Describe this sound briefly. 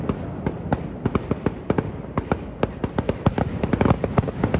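Fireworks going off in a dense, unbroken barrage of bangs and crackling pops.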